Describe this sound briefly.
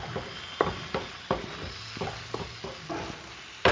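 Eggs sizzling in hot oil in a frying pan while a spatula stirs and scrapes them into scrambled egg, its strokes against the pan coming irregularly.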